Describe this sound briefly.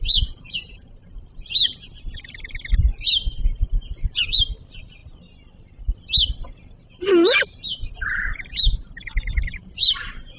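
Songbirds chirping.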